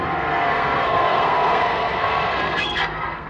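A car driving up and braking, with a short wavering squeal about two and a half seconds in. The sound then fades quickly.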